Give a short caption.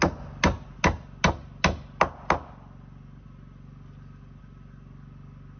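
Hammer driving nails into timber.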